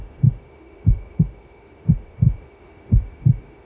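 Heartbeat sound: a low lub-dub pair of thumps about once a second, four times.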